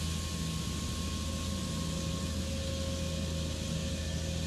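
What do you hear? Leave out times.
Claas Xerion 3800 tractor running at a steady working load as it pulls a Lemken Karat 9 cultivator and seed drill through the soil: a constant low engine drone with a steady hiss over it.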